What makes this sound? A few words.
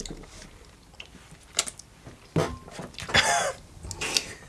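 shot glass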